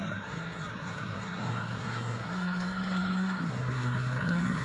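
Diesel truck engine running at low speed as the loaded truck creeps forward, its note shifting and growing louder about three and a half seconds in.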